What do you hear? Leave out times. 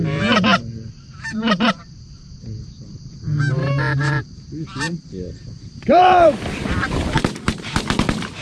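A flock of Canada geese honking as they circle in low, calls overlapping in bursts.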